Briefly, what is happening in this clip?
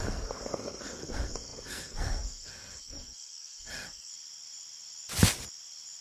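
Crickets chirping steadily in a night forest.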